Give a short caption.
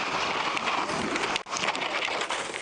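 A sled sliding over snow: a continuous scraping hiss of the sled running across the snow.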